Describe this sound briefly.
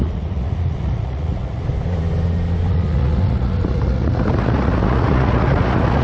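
Yamaha FZ6R motorcycle's inline-four engine running on the move, its pitch rising and falling with the throttle.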